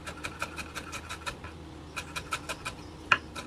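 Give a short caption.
Chef's knife chopping aged kimchi on a wooden cutting board.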